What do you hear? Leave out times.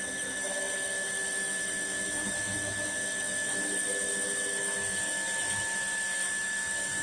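CNC stone-carving router spindle running at high speed with a steady high-pitched whine as a fine carving bit cuts into a wet white stone slab.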